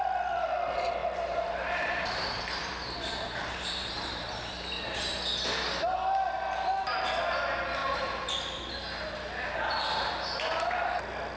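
Basketball game sounds in an echoing gym: a ball bouncing on the hardwood floor, sharp knocks and players' shouts, including a couple of held calls lasting about a second each.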